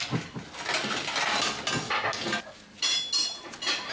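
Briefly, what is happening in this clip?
A hand tool prying and scraping at a steel band clamp on a CV axle boot, making irregular metallic clicks, clinks and scrapes.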